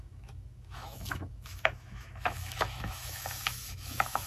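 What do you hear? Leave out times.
Paper pages of a thick textbook rustling as they are flipped through by hand.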